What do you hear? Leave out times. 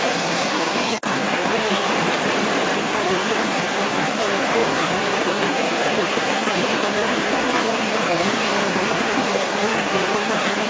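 River water rushing steadily over rocks, a continuous even hiss, with two very brief dropouts.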